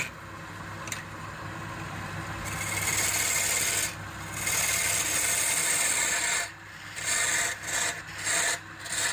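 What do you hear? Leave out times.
Wood lathe running with a steady motor hum while a hand-held turning tool cuts into the spinning wooden blank. The cutting is a rough scraping hiss that swells and drops off again and again as the tool is pressed in and eased back.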